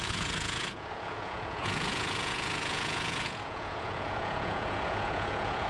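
Cordless impact wrench running a caging bolt into an air brake spring chamber, in two bursts: one ending about a second in, another from about two to three and a half seconds in.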